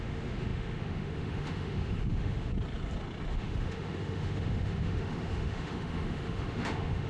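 Tractor engine running steadily with a low rumble while it pulls a grain trailer up to the silo. A brief sharp click is heard near the end.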